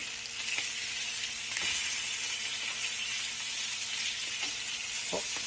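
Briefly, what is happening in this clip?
Flour-dusted veal sweetbreads shallow-frying in oil in a skillet.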